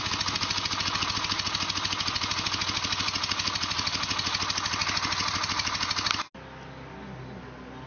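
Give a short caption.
Chang Jiang CJ750 M1's air-cooled flat-twin boxer engine running steadily.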